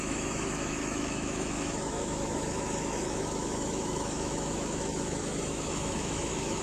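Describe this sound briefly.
MTZ Belarus walk-behind tractor's small engine running steadily as it drives along the road, heard from the seat behind it with road and wind noise.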